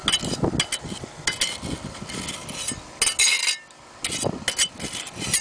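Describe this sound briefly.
Irregular scraping and rubbing strokes of a hand tool working Flexim flexible bedding compound against the clay hip tiles, dressing it along the joints.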